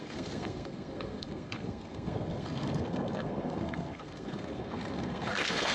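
Water lapping with wind on the microphone while a hooked redfish is fought; near the end the fish thrashes and splashes at the surface close by.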